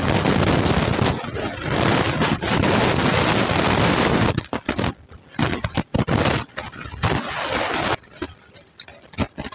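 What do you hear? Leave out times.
Steel spoon clinking and scraping on a steel plate while puffed rice (muri) with ghugni is mixed, scooped and chewed.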